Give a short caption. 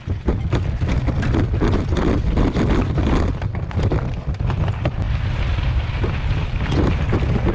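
Mountain bike riding a rough dirt and rock trail: wind buffeting the action camera's microphone as a steady low rumble, with frequent sharp clicks and knocks as the bike rattles over rocks and bumps.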